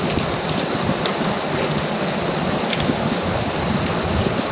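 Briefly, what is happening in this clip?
A faint, steady, high-pitched chorus of crickets, with scattered small pops and crackles from a wood fire of burning stumps and embers.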